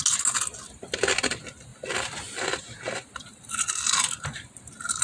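A person chewing spicy crunchy chips close to the microphone, a quick run of irregular crunches.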